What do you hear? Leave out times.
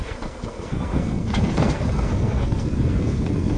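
Mountain bike rolling along dirt singletrack: tyres on the trail, with the chain and frame knocking and rattling over bumps.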